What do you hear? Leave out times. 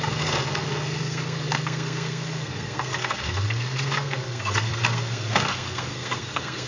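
Heavy diesel engines of a dump truck and a wheel loader revving up and settling again, over and over.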